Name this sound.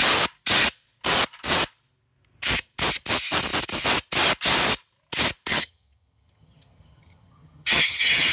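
spray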